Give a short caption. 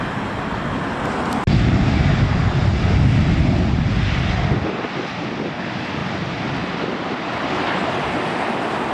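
Jet airliner engines running at high power, a steady loud noise as on a takeoff roll.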